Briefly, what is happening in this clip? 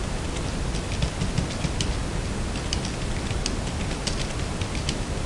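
Computer keyboard being typed on: irregular keystroke clicks, some in quick runs, over a steady background hiss.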